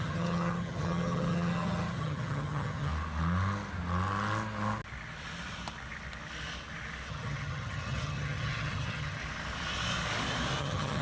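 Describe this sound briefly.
An off-road 4x4's engine revving up and down as it drives through mud.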